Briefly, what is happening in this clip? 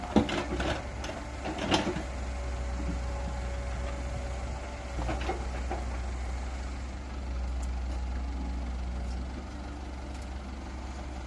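Diesel engines of a Komatsu hydraulic excavator and a Mahindra 575 DI tractor running with a steady low rumble. Several sharp clanks and thuds come from the excavator bucket digging and dumping soil into the tractor trolley.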